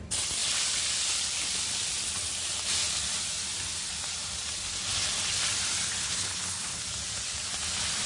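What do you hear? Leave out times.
Whole fish frying in hot oil in a wok, a steady sizzle.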